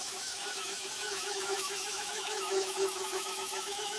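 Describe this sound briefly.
Angle grinder fitted with a sanding disc running against a wooden tabletop: a steady high whine whose pitch wavers slightly as it is worked over the surface.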